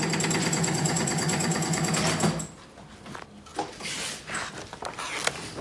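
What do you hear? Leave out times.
Electric sewing machine running steadily at speed with a fast, even stitching pulse.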